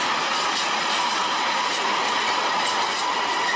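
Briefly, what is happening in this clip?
Freight train of covered steel-coil wagons rolling past steadily, wheels clicking over rail joints, with a steady high squeal from the wheels.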